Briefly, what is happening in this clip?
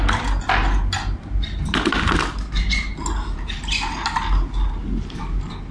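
Canaries moving about a wire cage and working at a fibre-lined nest: scattered light clicks, taps and rustles.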